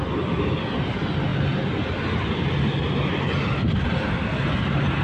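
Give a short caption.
Road traffic noise.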